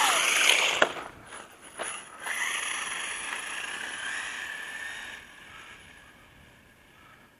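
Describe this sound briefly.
Brushless electric motor of a Traxxas E-Revo RC truck whining at speed.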